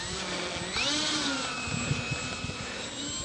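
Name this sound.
model airplane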